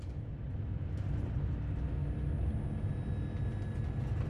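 Car interior noise from the back seat: a steady low road-and-engine rumble that grows louder about a second in, as if the car is speeding up.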